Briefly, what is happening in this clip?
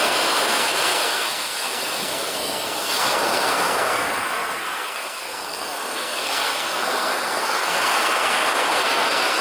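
Small ocean waves breaking and washing up a sandy beach.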